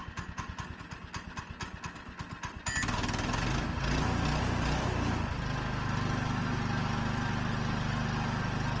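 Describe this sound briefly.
Woodland Mills HM122 portable bandsaw mill's small gas engine idling.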